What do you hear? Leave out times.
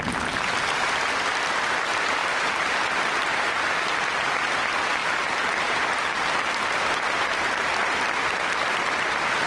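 A large audience applauding.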